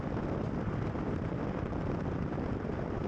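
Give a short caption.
Steady rushing noise of wind on the microphone of a camera mounted on the outside of a moving car, mixed with tyre and road noise on a wet road.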